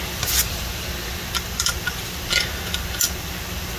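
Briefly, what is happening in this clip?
A handful of faint, sharp clicks and ticks from a precision screwdriver working the tiny screws of an iPhone 6S Plus screen's metal shield plate, with near silence between them.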